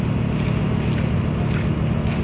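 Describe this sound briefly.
Steady low hum of a ship's engine, with light wind on the microphone.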